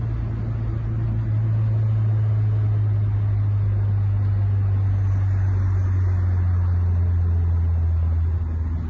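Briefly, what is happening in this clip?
Turbocharged Volkswagen Parati G3 1.6 four-cylinder engine droning steadily at cruising speed, heard from inside the cabin; its pitch eases slowly lower.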